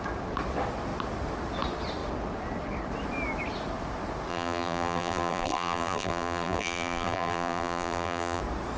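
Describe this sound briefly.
Tennis racket striking the ball on a serve.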